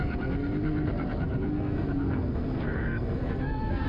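Jet ski engine running under way over water, loud and steady, its pitch slowly rising and falling.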